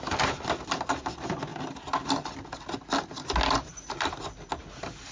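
Small plastic figure accessories clicking and rattling as fingers rummage through a black moulded accessory tray, with a louder knock about three and a half seconds in.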